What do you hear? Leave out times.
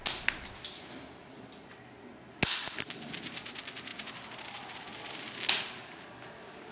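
Shoes stepping on a hard terrazzo floor.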